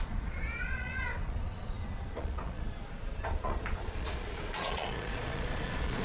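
Light metallic clicks and knocks as a heavy steel rear bumper is worked onto the frame brackets, the loudest a sharp ringing clank about four and a half seconds in. A short wavering squeak comes about half a second in.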